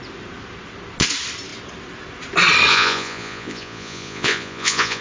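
Feinwerkbau Sport .177 spring-piston breakbarrel air rifle firing one shot, a single sharp crack about a second in. It is followed by a longer burst of noise and then a few light clicks as the rifle is lifted off the rest.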